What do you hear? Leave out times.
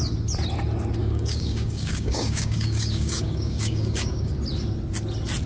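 Small birds chirping in short, falling calls over a steady low hum, with many light, irregular clicks.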